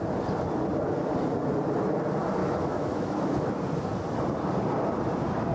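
Electric freight locomotive hauling a container train on the approach: a steady rumble of wheels on the rails and running gear.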